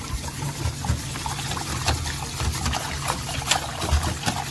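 Wire whisk beating a thin yogurt and gram-flour batter in a stainless steel saucepan: steady wet sloshing, with quick light clicks of the wire tines against the pan.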